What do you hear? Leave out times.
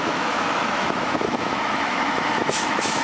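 Volvo A25D articulated dump truck's diesel engine running steadily.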